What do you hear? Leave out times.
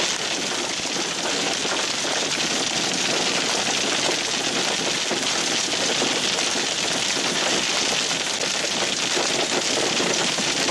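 Heavy hail, stones about an inch across, pelting the ground and nearby surfaces: a steady, dense clatter of countless small impacts over a hiss.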